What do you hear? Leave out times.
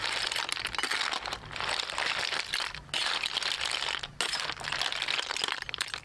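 Snail shells clattering and crackling against each other and the metal pan as they are stirred while steaming, with many sharp clicks over a dense hiss.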